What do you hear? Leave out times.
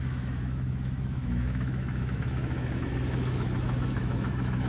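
Diesel engine of a heavy earthmoving machine running steadily, a deep, even engine note that barely changes.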